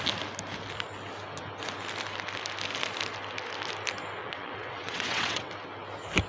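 Handling noise from a clip-on microphone being fiddled with: rustling and crackling with scattered small clicks, a brief hiss about five seconds in and a sharper click about a second later.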